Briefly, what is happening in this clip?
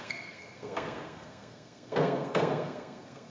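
Knocks and scraping of a dehydrator tray being handled and slid into a food dehydrator.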